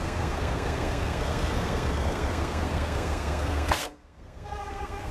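Loud steady noise of highway traffic. After a sudden drop about three and a half seconds in, a vehicle horn sounds one steady held tone.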